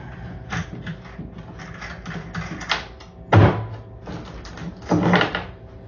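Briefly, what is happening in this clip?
Irregular clicks, taps and knocks of hardware being handled as a wooden tripod and trunk are taken apart.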